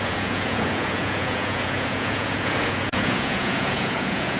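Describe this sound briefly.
Steady running noise of an industrial woodworking line: a push-feed optimizing crosscut saw, a transfer conveyor and a moulder, over a constant low hum.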